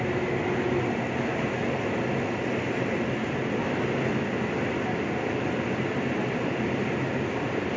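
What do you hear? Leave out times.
Maize silage baler-wrapper machine running, a loud, steady mechanical noise with a few faint steady hums that does not let up.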